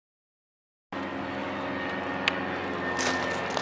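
Silence for about a second, then outdoor sound cuts in abruptly: a steady engine drone of even pitch, with a few small clicks.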